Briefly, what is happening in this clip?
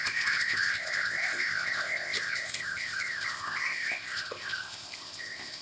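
Birds singing in three long bouts of rapid trilled notes, with scattered shorter chirps, over a steady high-pitched insect drone.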